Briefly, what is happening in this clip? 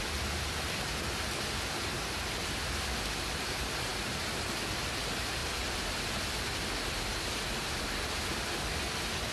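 Steady rain falling on leafy shrubs and trees, an even hiss with no individual drops standing out, over a low rumble.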